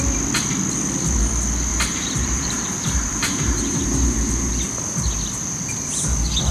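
Crickets chirring in one steady high-pitched drone, with low rumbling noise on the microphone that comes and goes and a few light clicks.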